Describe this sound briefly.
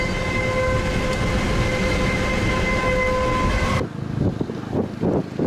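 Outdoor tornado warning siren holding one steady tone, heard from inside a moving vehicle over road noise.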